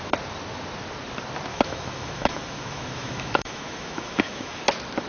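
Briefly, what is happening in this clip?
A series of sharp, short clicks and taps at irregular intervals, some in quick pairs, over a steady faint hiss.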